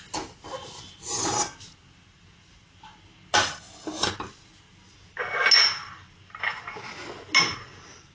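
Dishes and small glass bowls being moved and set down on a stone kitchen counter: a series of short knocks and clinks with some scraping in between, the loudest a ringing glass clink about five and a half seconds in.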